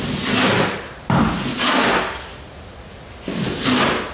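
Wide drywall knife scraping spackle across a wall in three swipes as a skim coat is spread and worked smooth. Each swipe starts sharply and swells into a scrape, with a short pause before the last.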